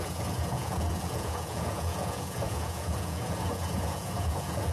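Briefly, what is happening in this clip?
Gorenje SensoCare washing machine running, a steady low rumble that swells unevenly; a noise the owner finds weird and suspects is a fault.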